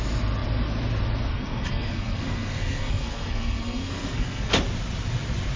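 Steady low rumble, with a sharp click about four and a half seconds in.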